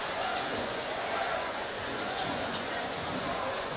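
Stadium crowd chatter, a steady mix of many distant voices, with a few light thuds.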